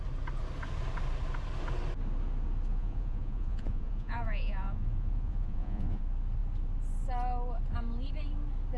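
Semi truck's diesel engine running steadily, heard as a low hum inside the cab. Short pitched vocal sounds come over it about halfway through and again near the end.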